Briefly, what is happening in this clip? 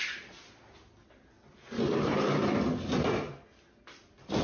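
A portable folding massage table with a wooden frame being handled and shifted: a few quick clicks.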